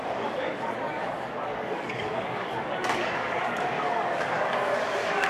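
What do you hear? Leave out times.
Ice hockey rink sound: steady crowd chatter and players' voices with scattered sharp clacks of sticks and puck as a face-off is taken and play resumes.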